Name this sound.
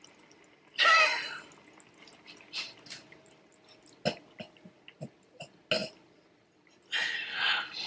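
gagging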